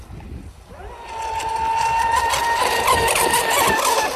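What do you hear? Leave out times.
Brushless electric RC speedboat running flat out: a high, steady motor whine.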